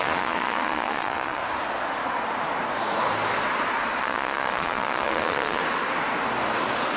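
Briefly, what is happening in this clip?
Steady road noise of a moving car, an even rush of tyre and engine sound with no breaks.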